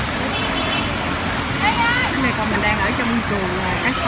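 Background chatter of people's voices, with no clear words, over a steady low rumble.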